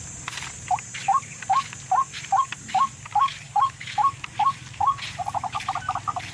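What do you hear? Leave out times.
Tikling (a Philippine rail) calling.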